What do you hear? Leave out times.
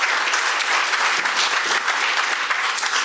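Audience applauding: many hands clapping together.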